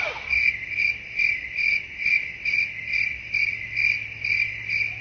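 A cricket chirping in a steady rhythm, a little over two chirps a second, over a faint steady low hum.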